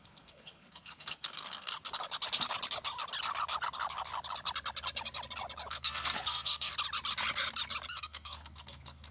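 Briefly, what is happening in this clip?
A squirrel gnawing a nut shell.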